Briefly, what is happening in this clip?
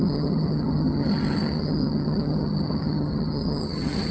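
Insects, crickets by the sound, trilling steadily on one high pitch without a break.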